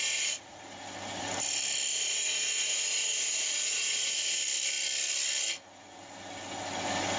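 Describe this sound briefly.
Wood lathe turning a small wooden box blank while a hand-held turning chisel cuts it.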